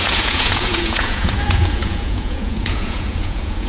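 Badminton rally: sharp cracks of rackets striking the shuttlecock and light taps of players' footwork on the court, with the loudest strike near the end.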